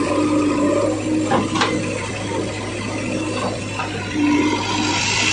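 JCB 3DX backhoe loader's diesel engine running with a steady hum, under a rushing, watery noise, with a couple of short knocks about one and a half seconds in.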